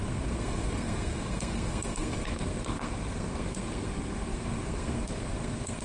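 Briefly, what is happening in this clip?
Irregular, scattered clicks of a computer mouse and keyboard being operated, over a steady background hiss.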